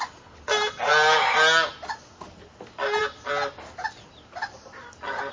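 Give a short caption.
Domestic geese honking over and over, in clusters of calls with short gaps between them.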